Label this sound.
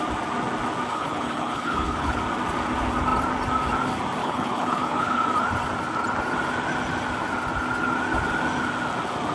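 electric motorcycle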